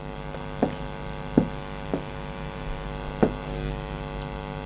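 Steady electrical mains hum with a buzzy, many-toned drone. A few faint clicks come through it, and twice around the middle there is a short, high scratchy hiss.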